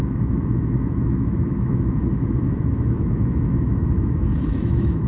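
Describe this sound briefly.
Airliner cabin noise: the steady rumble of jet engines and airflow, with a faint steady whine above it.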